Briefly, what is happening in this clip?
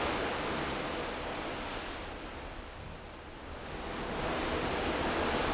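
Seawater rushing and splashing past a cruise ship under way at sea.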